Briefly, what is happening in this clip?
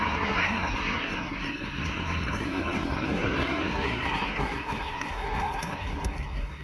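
Boeing 787-8 airliner with Rolls-Royce Trent 1000 engines passing on its landing approach.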